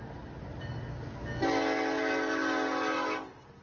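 Union Pacific diesel locomotive leading a freight train, with a low rumble as it approaches. About one and a half seconds in it sounds one horn blast of roughly two seconds, a chord of several tones, which cuts off shortly before the end.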